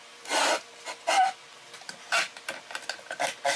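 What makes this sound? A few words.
cordless drill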